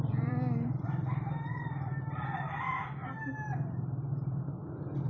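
A rooster crowing once, a long rising-and-falling call starting about a second in, over a steady low hum.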